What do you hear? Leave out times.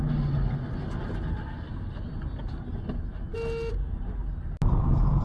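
Car on the move at highway speed, with steady road and engine noise.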